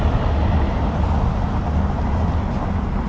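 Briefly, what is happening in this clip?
Street traffic.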